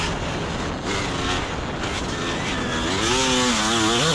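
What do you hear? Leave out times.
1999 Honda CR250R's two-stroke single-cylinder engine revving up and down repeatedly.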